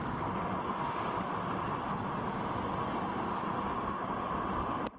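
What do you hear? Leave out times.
Steady road and engine noise of a car being driven, heard from inside the cabin.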